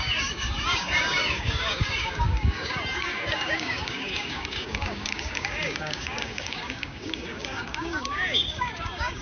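Scattered voices calling out at a distance across a youth soccer field, high children's voices among them, over a low, uneven rumble of wind on the microphone that swells about two and a half seconds in.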